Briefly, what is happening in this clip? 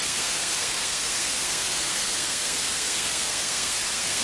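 Scattered clicks and crackles of hands handling the airframe, heard over an analog FPV video link's audio with a faint steady high whine.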